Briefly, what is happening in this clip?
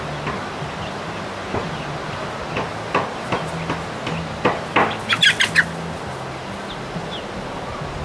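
A hen and her chicks foraging: faint chirps and clucks.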